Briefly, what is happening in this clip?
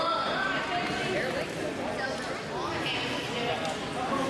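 Indistinct voices of people talking and calling out in a large, echoing gym hall.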